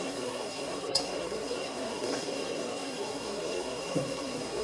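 A steady appliance-like hum holding several constant pitches, with a faint soft knock about four seconds in.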